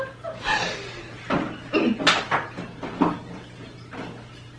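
A refrigerator door being handled, opening and closing, with short bursts of giggling around it.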